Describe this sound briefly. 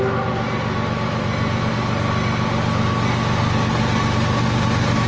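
CSX freight train's diesel locomotives approaching, their engine drone growing steadily louder.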